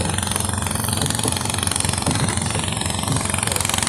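Small boat engine idling steadily, with a fast even pulse.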